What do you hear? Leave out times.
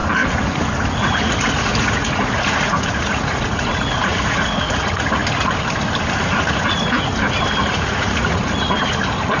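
Domestic ducks quacking and splashing in a shallow tub of water.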